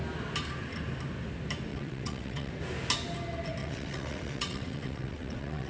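Irregular metal clicks and clinks of a hand wrench working on a car's front suspension strut, with one sharper clink about two and a half seconds in, over a steady low hum.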